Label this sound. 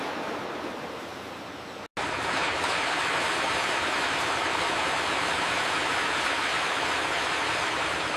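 industrial machinery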